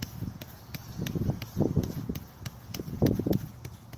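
Soccer ball tapped back and forth between the insides of both feet on artificial turf: quick light taps, about three a second. Two louder low, muffled swells come about one and a half seconds in and again near the end.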